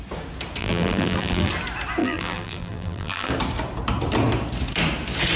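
Drywall being broken through: a sudden loud bang about a second in as the wallboard is punched, then a run of sharp cracks and crunching as the gypsum board breaks and crumbles.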